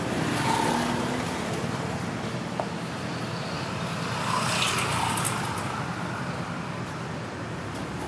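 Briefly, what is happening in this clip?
Road traffic passing a street stall: a steady rumble of vehicles that swells and fades several times.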